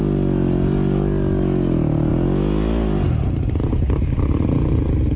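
Four-stroke single-cylinder Yamaha enduro bike engine running at low revs, its pitch dipping and coming back up about two seconds in, then running rougher and more unevenly under throttle from about three seconds in.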